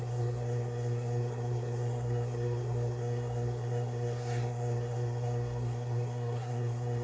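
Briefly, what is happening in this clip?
Espresso machine's pump running with a steady hum while the shot pours.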